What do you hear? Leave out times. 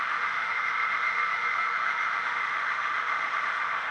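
HO-scale model freight train running past.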